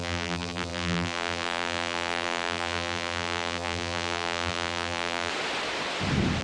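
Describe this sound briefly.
Rio Grande whitewater rapids rushing steadily.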